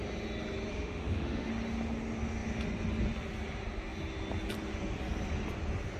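Steady low rumble of engine noise, with a droning tone that fades out about three seconds in.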